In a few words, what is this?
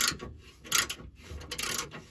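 ratchet wrench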